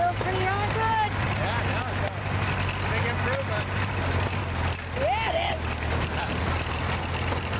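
Open rat rod roadster's engine running steadily as the car drives along, a constant low hum with wind rushing over the microphone. Two short rising-and-falling vocal calls break in, about half a second in and again around four and a half seconds in.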